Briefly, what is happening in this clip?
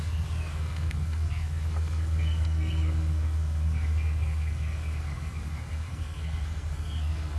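Small birds chirping repeatedly in short calls over a steady low hum.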